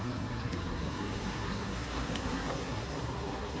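Steady low rumble of road traffic mixed with wind on a phone's microphone carried on a moving bicycle, with a few faint clicks.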